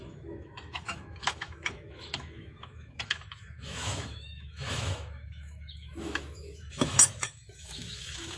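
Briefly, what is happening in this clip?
Wrench and hand tools clicking and clinking on the metal fittings of a clutch slave cylinder as it is fitted, with a few short rustles.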